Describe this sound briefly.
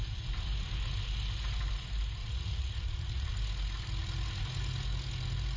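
Van's RV-7 light aircraft rolling along a hard runway, heard from a camera under the wing: a steady heavy low rumble of engine, wind and main gear wheel on the asphalt.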